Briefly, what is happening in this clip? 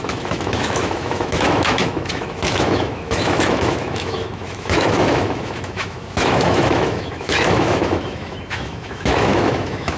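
Fists in hand wraps punching a hanging canvas heavy bag, with sharp thuds at an irregular pace, some single and some in quick runs of several.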